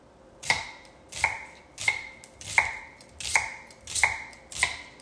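Knife chopping onions on a cutting board, a steady cut about every three-quarters of a second starting just under a second in, each stroke ending in a short ring.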